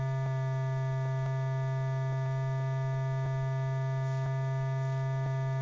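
Steady low electrical hum on the soundtrack, with a few fixed higher tones above it and a faint tick about once a second.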